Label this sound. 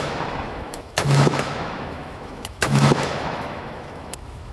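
revolver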